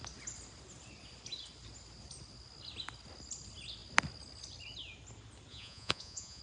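Outdoor rural ambience: birds chirping on and off over a steady high insect drone. A few sharp clicks stand out, the loudest about four seconds in.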